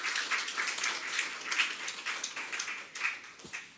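Audience applauding, a steady patter of many hands that dies away near the end.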